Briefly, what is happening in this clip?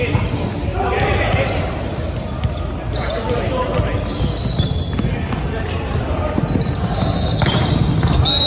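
Indoor volleyball play in a large, echoing sports hall: players calling and shouting, the ball slapped by hands in sharp smacks scattered through, and sneakers squeaking briefly on the hardwood court.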